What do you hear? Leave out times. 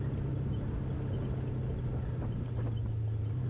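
Off-road buggy's engine running steadily at an even pitch as it drives along a dirt trail.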